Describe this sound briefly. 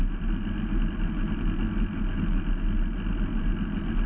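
Mercury Racing outboard motor on an Allison GrandSport running steadily at low speed, close to the microphone. Its steady note stays even, with no revving.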